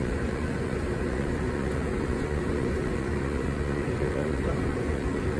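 Steady machinery hum with a few constant tones, unchanging throughout.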